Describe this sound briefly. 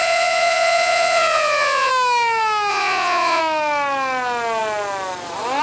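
Siren sounding the signal to break the Ramadan fast.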